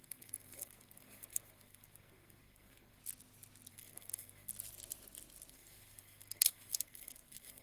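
Light metallic clicks and rattles of a stainless steel link watch bracelet and its fold-over clasp being handled, with a sharp cluster of clicks about six and a half seconds in.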